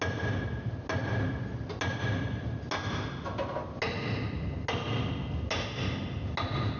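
Sledgehammer blows on steel under a dump truck's leaf-spring suspension, about ten strikes at a steady pace of roughly one a second, each with a short metallic ring.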